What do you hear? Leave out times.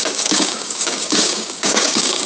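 A hand blade chopping into green bamboo stems at the base of a clump.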